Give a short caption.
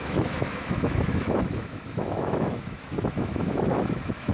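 A 1994 Chevrolet Kodiak dump truck's Caterpillar 3116 inline-six turbo diesel idling steadily.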